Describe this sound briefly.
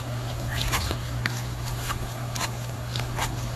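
A 33-day-old merle puppy licking and smacking at soft mushy weaning food, faint wet mouth clicks scattered throughout.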